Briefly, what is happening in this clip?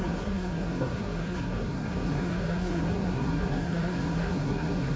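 Heavy diesel truck engine idling steadily, an even unchanging hum.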